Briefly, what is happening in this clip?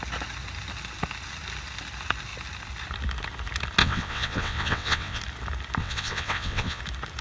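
Food sizzling in oil in a pan over a small wood-burning twig stove, a steady hiss broken by many sharp crackles and pops from the fire and the hot fat.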